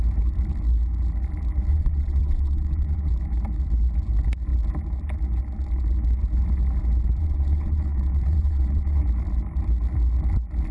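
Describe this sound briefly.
Mountain bike riding a dirt singletrack, heard as a loud, steady low rumble of wind buffeting and trail vibration on the bike-mounted camera, with a few sharp knocks from the bike over bumps.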